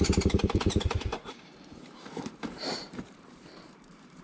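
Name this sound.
engine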